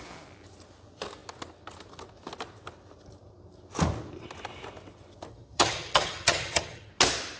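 Interlocking plastic Ribtrax Pro garage floor tile being snapped into place: scattered light taps and a thud, then a quick run of about six sharp snaps as its tabs are pressed home.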